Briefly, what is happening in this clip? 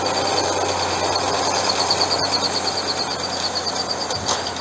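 Zetor ZTS 16245 tractor's diesel engine driving a Huki 265 rotary snowblower, a steady running noise that fades as it moves away.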